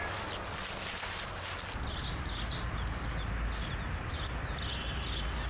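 A plastic paint roller tray set down and handled with a few sharp clicks, then thick yellow paint poured from a can into the tray, over a low steady rumble. Short high chirps repeat about twice a second.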